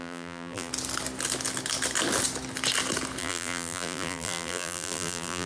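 Foil wrapper of a 2021 Panini Prizm football card pack being torn open and crinkled by hand: a run of crackling from about half a second in, coming in surges and dying away shortly before the end.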